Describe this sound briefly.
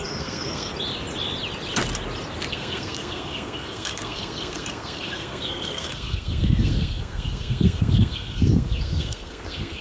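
Outdoor rural ambience: a steady high chirring of insects, with a few short bird chirps and scattered sharp clicks.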